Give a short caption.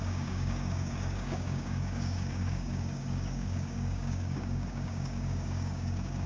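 Norfolk and Western Class J 611, a 4-8-4 steam locomotive, moving at low speed.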